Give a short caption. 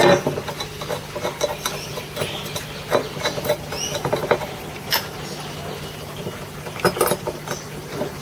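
Light scratching and scraping from hand work on small cast aluminium machine parts at the bench.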